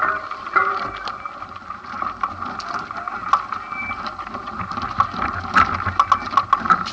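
Mountain bike rolling down a loose, rocky gravel trail: a steady crunch of tyres on gravel and the bike rattling. Sharp knocks and clicks of stones and parts come thick and fast near the end.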